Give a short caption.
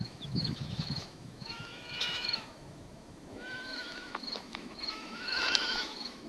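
Young goat kids bleating.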